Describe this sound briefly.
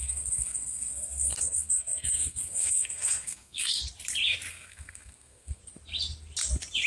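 Birds chirping.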